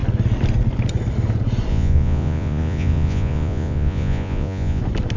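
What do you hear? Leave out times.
Mountain bike rolling over a dirt trail: a steady low rumble from the tyres and wind on the camera, with a few sharp clicks and rattles from the bike over bumps.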